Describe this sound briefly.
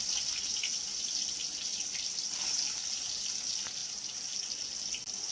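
Wet, squeezed soya chunks sizzling and crackling as they hit hot oil in an aluminium kadai.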